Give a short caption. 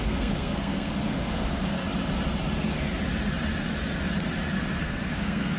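Low, steady rumble of a GO Transit commuter train pulling out slowly, heard from inside a passenger coach, with a thin steady whine above it.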